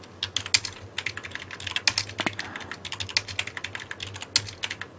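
Typing on a computer keyboard: quick, irregular key clicks, some struck harder than others, thinning out near the end.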